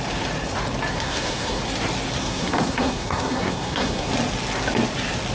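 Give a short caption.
Food sizzling in a frying pan.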